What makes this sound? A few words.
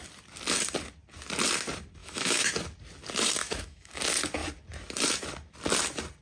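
slime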